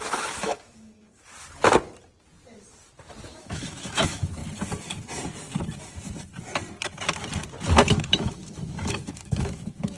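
Rummaging through a cardboard box of odds and ends: rustling and handling noise, with a sharp knock about one and a half seconds in, then a run of irregular clinks and knocks as clay pottery pieces and a metal tray are shifted about.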